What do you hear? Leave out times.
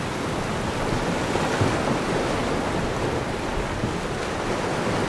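Ocean surf, a steady wash of waves.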